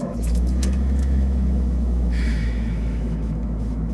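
Low rumble of a car on the move, heard from inside the cabin. It gets louder about half a second in and then holds steady, with a brief hiss near the middle.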